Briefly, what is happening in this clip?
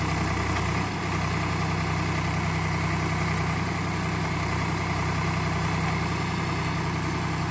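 Tractor diesel engine running steadily at an even speed while it drives a rear-mounted JAYCEE Soil Master backhoe digging soil.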